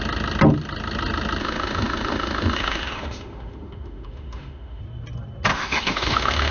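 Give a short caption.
Maruti Suzuki Ciaz's 1.3-litre DDiS diesel engine heard with the bonnet open.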